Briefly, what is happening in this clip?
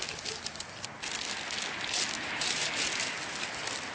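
Clear plastic bag crinkling and rustling in irregular crackles as it is handled and opened and the kit's cardboard tubes and centering rings are taken out.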